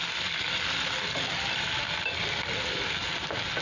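Sliced onions sizzling in hot oil in a metal pan, stirred with a wooden spatula, as they are fried until soft. A steady frying hiss with a few faint scrapes of the spatula on the pan.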